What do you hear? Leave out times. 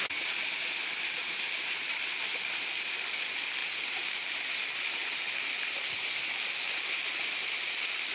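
Waterfall: a steady rush of falling water.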